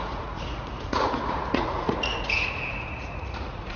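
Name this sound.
tennis ball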